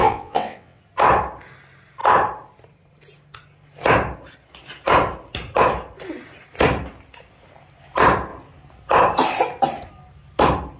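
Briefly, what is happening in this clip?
A cleaver chopping a raw chicken into pieces on a chopping board.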